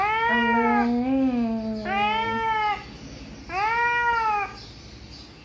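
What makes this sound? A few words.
cat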